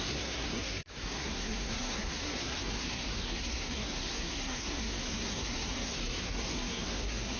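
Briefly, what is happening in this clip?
Steady rushing running noise of the Nilgiri Mountain Railway toy train, heard from aboard.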